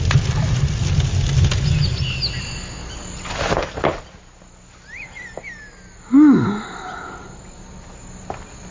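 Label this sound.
ambience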